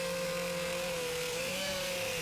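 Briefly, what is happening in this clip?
Furibee X215 Pro quadcopter's motors and propellers whining loudly, heard close up from on board. The pitch holds steady.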